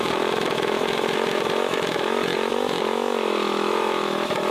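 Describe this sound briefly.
Small mini bike engine running and being revved, its pitch rising and falling.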